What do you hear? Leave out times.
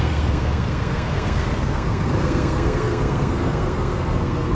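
City street traffic: a steady rumble of cars and motorcycles passing on the road.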